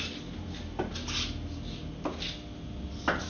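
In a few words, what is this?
footsteps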